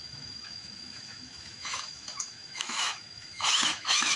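Cordless drill-driver run in about four or five short bursts in the second half, driving a screw on the circular saw's base plate.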